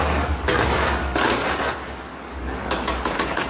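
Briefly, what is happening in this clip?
Fireworks going off in rapid strings of sharp pops.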